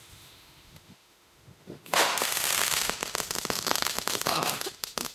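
A lit crackling ball (knetterbal), a small category 1 firework, crackling: about one and a half seconds in it breaks into a dense rush of sharp crackles, which thins after a second into scattered separate snaps.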